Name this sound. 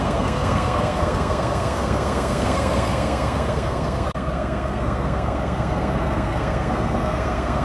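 locomotive engine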